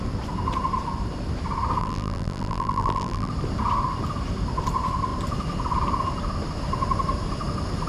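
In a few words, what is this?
insects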